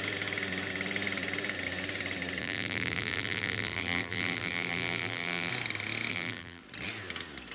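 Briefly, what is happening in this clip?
Stihl 088 two-stroke chainsaw engine driving a home-built surface-drive outboard on a small boat, running steadily at speed.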